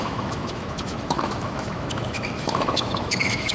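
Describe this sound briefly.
Tennis ball being struck by rackets and bouncing on a hard court during rallies, a steady run of sharp knocks.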